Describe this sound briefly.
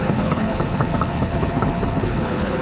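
Volvo EC220E excavator's diesel engine running steadily with a held hydraulic whine, heard from inside the cab, as the bucket and thumb push brush and stumps.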